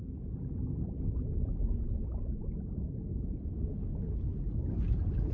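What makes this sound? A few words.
underwater water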